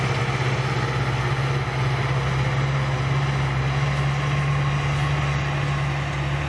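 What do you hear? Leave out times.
Massey Ferguson 4299 tractor's diesel engine running steadily under load while pulling a 56-disc offset harrow through the soil.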